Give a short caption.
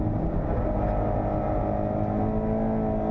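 Toyota 86 race car's 2.0-litre flat-four engine heard from inside the cabin at racing speed, its note falling as the driver lifts.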